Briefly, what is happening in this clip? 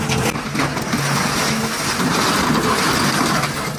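Excavator engine running steadily while its bucket and hydraulic thumb crush a truck cab and scrap metal.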